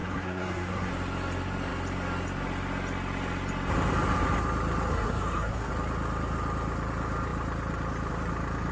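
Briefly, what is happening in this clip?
Tractor engine running steadily as the tractor, with its front-end loader, drives across the yard.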